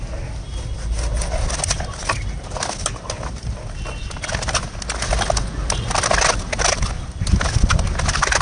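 Knife slicing raw goat offal on a wooden cutting board, with irregular taps of the blade against the board.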